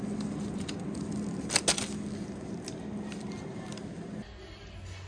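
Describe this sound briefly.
Store ambience: a steady hum over a bed of background noise.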